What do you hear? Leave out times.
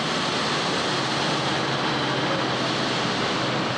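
Steady hissing machine noise of warehouse handling equipment, an electric pallet shuttle running in the rack channels along with a forklift, with a few brief louder swells.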